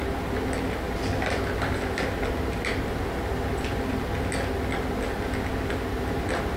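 Light, irregular plastic clicks and taps as kittens paw at a three-tier plastic ball-track toy, over a steady low hum.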